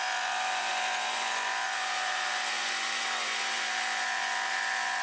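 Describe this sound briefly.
Electric jigsaw running steadily as its blade cuts a curve through a wooden board.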